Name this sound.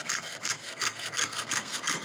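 jeweler's saw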